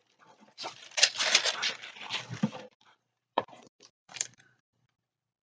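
Tissue paper rustling and crinkling for about two seconds as it is handled and pulled from a box, followed by two short light taps.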